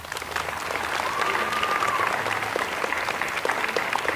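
Audience applauding, the clapping building up over the first second and then holding steady. A brief tone rises and falls over it about one and a half seconds in.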